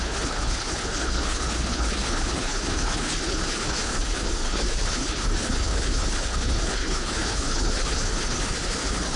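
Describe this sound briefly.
Steady outdoor ambience: an even rushing hiss with a low rumble beneath it.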